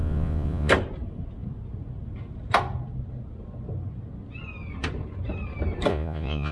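Two sharp metal knocks, then a run of short, high, slightly falling squeaks mixed with quick clicks, from the fuel tank and transmission jack being worked under the van. The clicks come faster near the end.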